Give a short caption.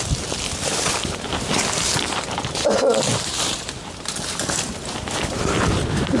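Footsteps crunching and rustling through dry fallen leaves and twigs, with irregular snapping and crackling as people scramble over branches and rock.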